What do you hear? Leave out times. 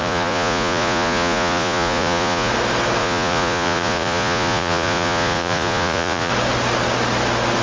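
Steady rush of water flowing through a laboratory scale model of a vortex drop structure and its pipes, with a constant low hum.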